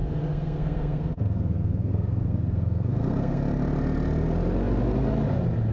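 Snowmobile engine running under way, heard from the rider's seat. There is a brief dropout about a second in, then the engine note grows stronger and its pitch rises and falls over the next few seconds.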